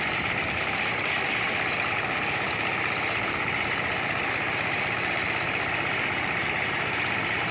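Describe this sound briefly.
Kuliglig hand tractor's single-cylinder diesel engine running steadily as the machine drives along.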